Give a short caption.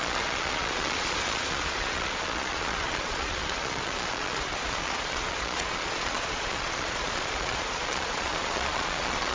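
Steady rain falling, an even hiss of rain without thunderclaps.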